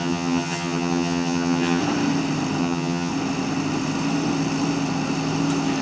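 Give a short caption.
JCB backhoe loader's diesel engine running at steady revs as the backhoe arm works, with a few faint knocks.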